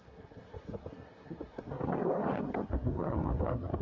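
Wind buffeting the microphone in uneven gusts, a low rumble that grows much louder about halfway through.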